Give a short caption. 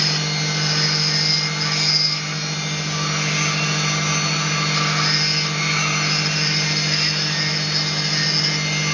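Rotary jade-carving handpiece with a fine point bit grinding detail into a green jade bowl: a steady motor hum, with a higher gritty grinding that comes and goes as the bit bites into the stone.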